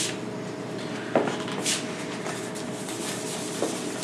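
A few short scratchy strokes of a marker on a whiteboard and a couple of soft knocks, over a steady room hum.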